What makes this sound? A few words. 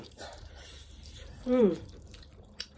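speech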